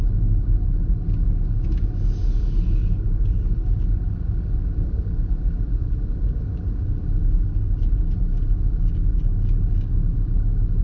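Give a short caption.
Car driving on city streets: a steady low rumble of road and engine noise.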